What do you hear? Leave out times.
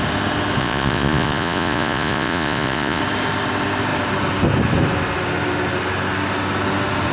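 Diesel engine of a truck-mounted hydraulic crane running steadily while it lifts test weights, with a few short knocks scattered through.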